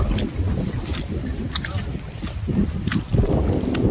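Low rumbling noise of wind and clothing rubbing on a chest-worn microphone while walking, with a few faint clicks scattered through it.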